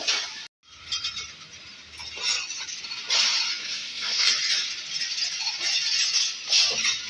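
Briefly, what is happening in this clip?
Passenger coaches of a departing train rolling slowly past, their wheels clattering and clinking over the rail joints with repeated metallic clanks.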